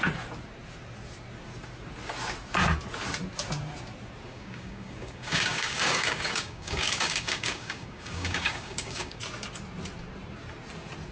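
Gloved hands handling a painting canvas on a wire rack: scattered clicks and taps, one sharp knock about three seconds in and a quick run of clicks around six to seven seconds.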